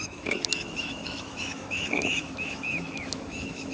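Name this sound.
animal calls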